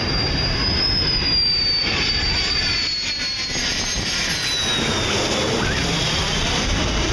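USAF Thunderbirds F-16 fighter jet passing low overhead with its landing gear down on approach: a steady jet rush with a high whine that slides down in pitch as it goes by.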